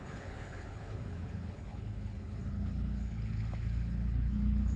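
A low, steady rumble with a hum, like a vehicle engine running in the background, growing louder about halfway through.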